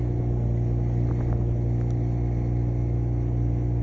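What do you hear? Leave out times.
Small motorboat's engine running at a steady cruising speed, a constant even hum that does not change pitch.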